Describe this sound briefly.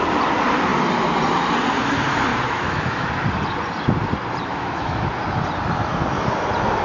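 Road traffic heard from the roadside.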